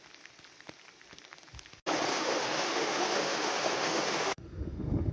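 Outdoor sound cut together in three parts: faint scattered ticks, then, about two seconds in, a small mountain stream rushing over rocks close to the microphone, loud and even, and from about four and a half seconds a low, gusting rumble of wind on the microphone.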